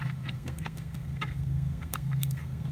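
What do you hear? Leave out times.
Small, irregular clicks and scrapes of a cut zip tie working the pins of a pin-tumbler lock plug as it is being picked, over a steady low hum.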